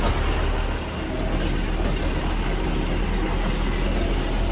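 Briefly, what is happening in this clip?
Tractor engine running steadily under load, heard from inside the cab while it pulls a trailer loaded with about 5.5 tonnes of round haylage bales. The cab and the loaded trailer rattle continuously over the rough field.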